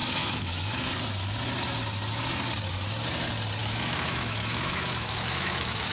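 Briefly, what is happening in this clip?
A loud car engine running and revving.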